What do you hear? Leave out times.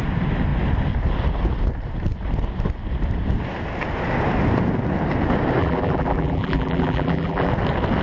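Wind buffeting the camera microphone during a descent under an open parachute.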